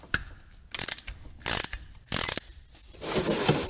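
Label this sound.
ratchet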